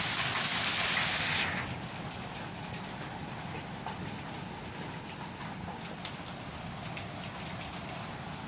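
Heavy monsoon rain hissing loudly, then about a second in dropping suddenly to a quieter steady rain sound with scattered faint drips.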